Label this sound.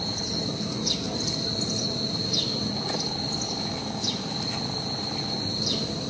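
insects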